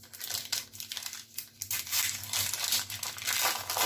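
Crinkling of a trading card pack's foil wrapper as it is handled and torn open, with louder crackles about two seconds in and near the end.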